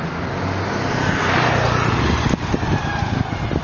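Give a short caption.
Emergency vehicles approaching and passing on a road.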